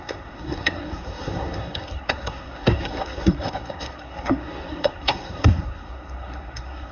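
Scattered light clicks and knocks of a plastic Hyundai Palisade side mirror assembly being handled and turned over, with its wiring shifting against the housing; the two loudest knocks come about two and a half and five and a half seconds in.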